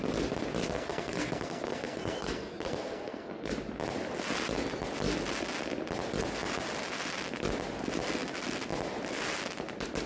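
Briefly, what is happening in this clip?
A firework battery fires shell after shell in a long rapid barrage, a dense run of launch thumps and bursting bangs.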